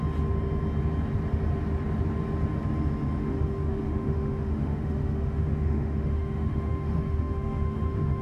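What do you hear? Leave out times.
Steady machinery drone with a constant whine of several tones over a low rumble, from pipeline welding equipment running inside the steel pipe.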